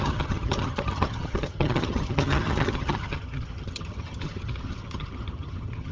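GT Fury downhill mountain bike rolling fast over a rocky dirt trail: tyres crunch over gravel and the bike clatters with many sharp knocks as it hits stones and bumps. Wind rumbles on the microphone underneath.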